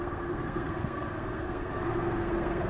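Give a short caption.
Honda Cross Cub's single-cylinder four-stroke engine running while riding along at road speed, picked up by the dash cam's handlebar-mounted microphone with road and wind rumble. The engine note stays steady, its pitch shifting a little as the speed changes.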